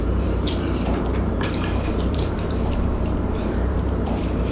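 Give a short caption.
Close-miked chewing and mouth sounds of a person eating soft food, baked beans and macaroni salad. Scattered sharp clicks and smacks run throughout, from the mouth and from wooden utensils touching the bowls, over a steady low hum.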